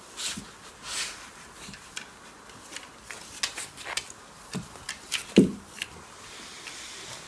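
Scattered light clicks and scuffs of a wire-haired dachshund's claws and a rope toy on a wooden deck as the dog plays, with one louder thump about five seconds in.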